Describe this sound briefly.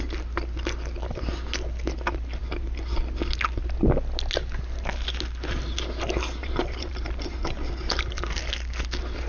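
Close-miked chewing of Domino's Brooklyn-style pizza crust, which is crisp like a water cracker, with many small, sharp crunches and wet mouth sounds.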